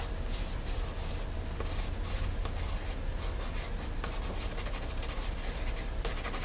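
A Spectrum Noir Aquablend watercolor pencil scratching faintly on sketchbook paper in many short strokes, outlining small pebbles.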